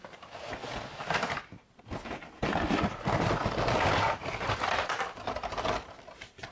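Cardboard-backed Hot Wheels blister packs and a cardboard box divider being handled and spread out on a table: rustling, scraping and clattering of card and plastic, loudest in the middle.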